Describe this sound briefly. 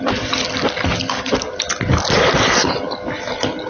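Close-miked chewing of a hand-eaten meal of rice and fried vegetables: a steady run of crunchy bites and wet mouth sounds.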